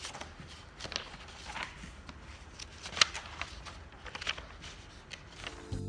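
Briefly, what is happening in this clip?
Printed paper pages being handled and turned on a desk.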